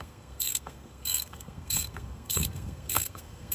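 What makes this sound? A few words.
ratchet wrench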